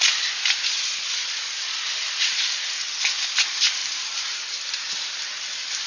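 Several sharp clicks or snaps over a steady high hiss, three of them close together about three seconds in.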